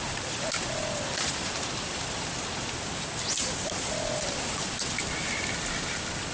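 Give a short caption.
Steady high-pitched drone of insects.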